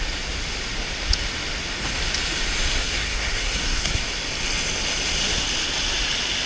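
Sea waves breaking and washing over shoreline rocks: a steady rushing hiss of surf, with a few faint ticks.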